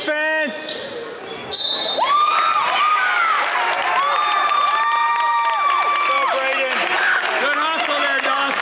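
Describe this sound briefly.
Basketball bouncing on a gym's hardwood court, with spectators and players shouting in the echoing hall.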